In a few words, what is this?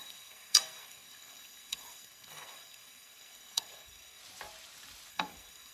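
stirring food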